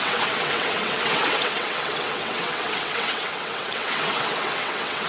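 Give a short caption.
Ocean waves washing onto a sandy beach.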